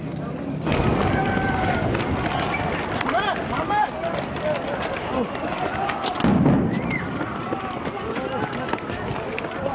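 Outdoor crowd at a street demonstration, many voices calling and shouting at once; about six seconds in, a single sudden loud blast, the suicide bomb going off, with the crowd noise carrying on after it.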